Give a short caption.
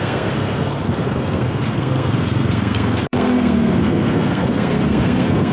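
Motorcycle engine running while riding along a street, with wind rushing over the microphone.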